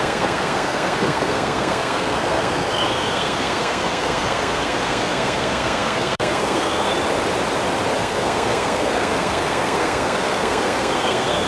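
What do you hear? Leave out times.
Steady rushing roar of a tall waterfall pouring down a rock face into a forest gorge.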